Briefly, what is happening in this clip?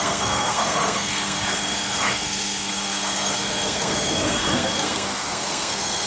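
Craftsman 1900 PSI pressure washer running, its water jet hissing as it sprays the car's tyre, grille and bumper.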